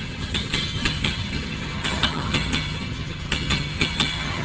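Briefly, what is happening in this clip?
Freight train rolling past at close range: a steady low rumble with continual rapid clattering and metallic clanks from the wheels running over the rails.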